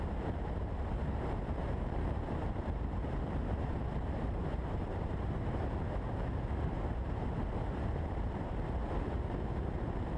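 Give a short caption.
Wind rushing over an open convertible at highway speed, over steady engine and tyre noise.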